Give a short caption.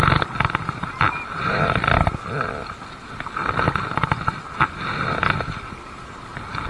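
Kayak being paddled on a river.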